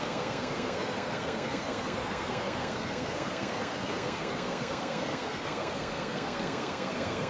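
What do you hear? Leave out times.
Dettifoss waterfall rushing into its canyon: a loud, steady wash of water noise with no breaks.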